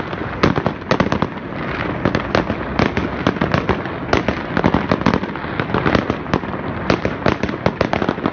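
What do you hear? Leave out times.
Aerial fireworks going off in a continuous barrage.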